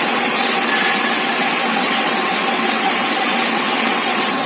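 Steady whir of a running fan, even throughout, with a faint steady tone in it.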